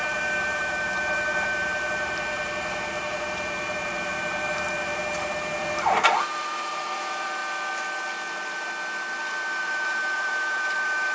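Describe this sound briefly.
Scavenged scanner stepper motors, driven by EasyDriver boards, whining with several steady pitched tones as they move the laser head during engraving.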